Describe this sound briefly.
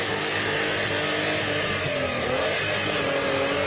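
Off-road 4x4 buggy's engine held at high revs under load as the buggy crawls up a muddy track.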